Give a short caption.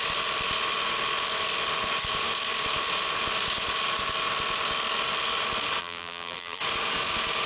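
Film projector running: a steady mechanical clatter with a constant hum, and a few louder clicks.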